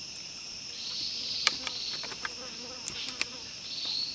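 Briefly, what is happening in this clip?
Steady high-pitched drone of an insect chorus in jungle.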